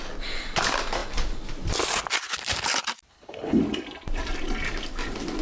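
A toilet flushing, broken by a short silent gap about halfway through.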